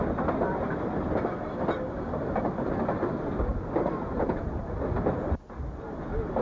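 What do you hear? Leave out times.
Passenger train rolling across a steel railway bridge: the cars rumble and rattle, with a rapid clatter of wheels over the rails.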